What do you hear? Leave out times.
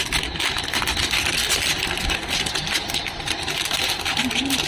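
Crinkly plastic packaging being handled and opened by hand.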